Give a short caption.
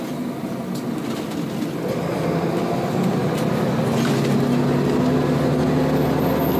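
Scania L94UB bus's diesel engine and ZF automatic gearbox heard from inside the passenger cabin as the bus drives.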